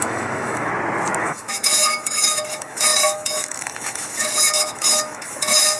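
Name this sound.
noise and chimes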